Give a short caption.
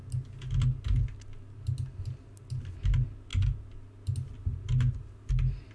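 Computer keyboard keys tapped irregularly, single presses and short runs of shortcut keys, each with a dull knock.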